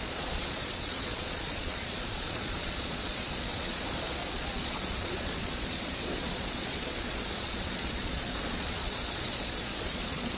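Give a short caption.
A chorus of cicadas droning in one continuous high-pitched sizzle.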